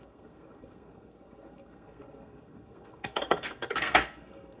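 A short cluster of clinks and clatters of glass and kitchen utensils, lasting about a second near the end, over a low steady background.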